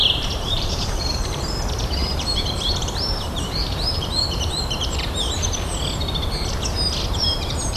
Kirovskiy rayon, Yekaterinburg, Sverdlovsk Oblast, Russia - Russian City forest interesting bird - b/g skyline
We took a bus to a forest area recommended by our host in Yekaterinburg and i came across this rather lovely bird singing, the file has been slightly edited to remove wind bumps.